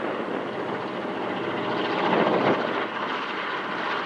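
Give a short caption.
Four Clyde EMD 49 class diesel locomotives hauling a grain train approach and pass, their two-stroke diesel engines growing steadily louder.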